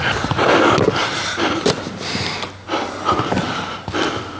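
Basketball dribbled on a hardwood gym floor: slow single bounces about a second apart, the loudest about a second in.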